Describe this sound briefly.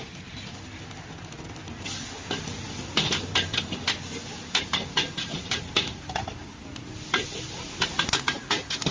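Metal wok spatula scraping and clanking against a black steel wok in quick, irregular strokes, over the steady sizzle of food stir-frying.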